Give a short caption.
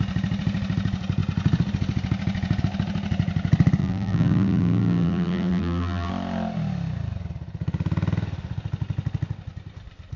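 Vintage trial motorcycle engine running at low revs as it is ridden through a trials section.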